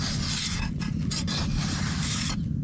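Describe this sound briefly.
Repeated, irregular scraping from digging into a muddy crab hole, over a steady low rumble.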